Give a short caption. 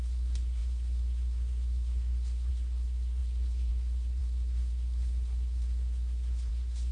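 A steady low hum with a stack of even overtones, unchanging throughout.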